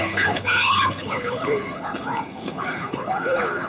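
Several children's high-pitched voices calling out at play, overlapping, loudest about a second in.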